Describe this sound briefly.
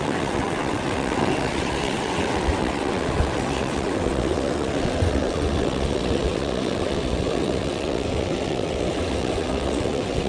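Water rushing from an outlet into a river: a steady rushing noise with a low rumble.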